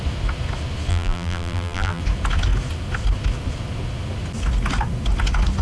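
Typing on a computer keyboard: irregular single keystrokes, then a quicker run of keys near the end.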